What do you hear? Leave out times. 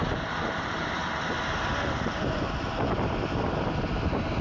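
Tornado winds buffeting a phone's microphone: a loud, gusting rush of wind noise.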